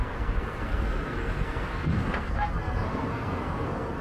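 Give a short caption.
City street ambience.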